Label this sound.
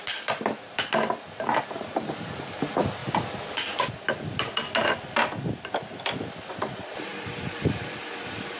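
mallet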